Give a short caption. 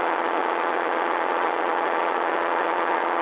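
Paramotor engine and propeller running steadily in flight, one unchanging engine note with no change in speed.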